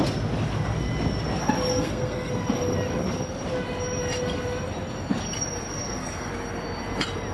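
Ore train's box wagons rolling slowly on a curve, the wheels squealing in a steady high pitch over a low rumble, with a few sharp clicks as the wheels cross rail joints and points.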